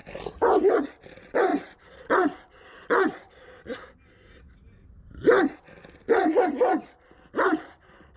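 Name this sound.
dog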